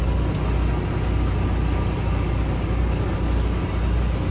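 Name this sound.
mechanical hum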